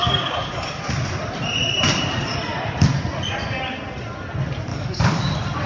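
Volleyball being struck during a rally on an indoor court: three sharp slaps, about two seconds in, three seconds in (the loudest) and just after five seconds in, echoing in a large gym, with players' voices throughout.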